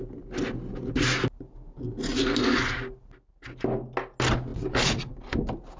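Stiff watercolor paper being worked free of a glued block and flexed by hand: a run of sharp crackles and taps, with a longer rustling scrape about two seconds in.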